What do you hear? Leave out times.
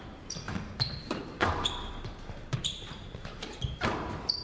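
Squash rally.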